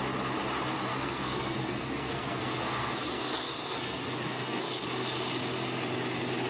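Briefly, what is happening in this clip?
Hino container truck's diesel engine labouring up a steep hill, its engine note sagging and rising slowly under heavy load.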